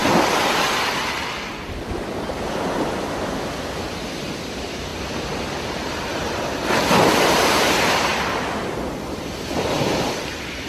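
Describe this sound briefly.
Underwater sound picked up by a diving camera.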